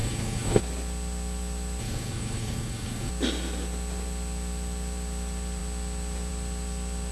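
Steady low electrical hum from the sound system during a pause, with a faint click or two near the start and a faint short rustle about three and a half seconds in.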